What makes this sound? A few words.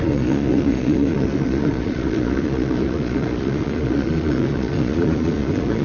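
packing machine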